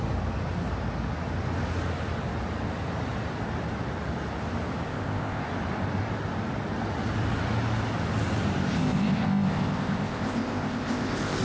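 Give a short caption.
City road traffic.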